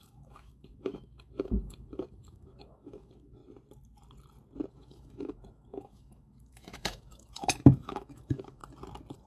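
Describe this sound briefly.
Dry white clay balls (Georgia White kaolin) being bitten and chewed, an irregular run of sharp crunches.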